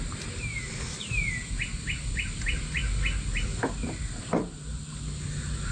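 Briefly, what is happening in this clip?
A bird calling.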